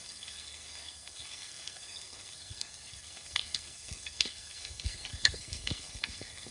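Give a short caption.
Children's ensemble playing wheat sheaves, grain and small hand-held objects as percussion.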